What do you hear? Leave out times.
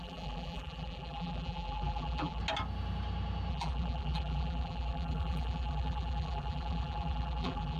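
A 2008 Dodge Ram 3500's 6.7-litre Cummins inline-six turbo-diesel idling steadily. Scattered knocks and clatter from handling come through over it.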